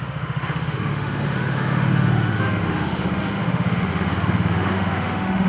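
Cat growling low and steadily during a stare-down between two cats, its pitch wavering and rising toward the end: a warning of aggression.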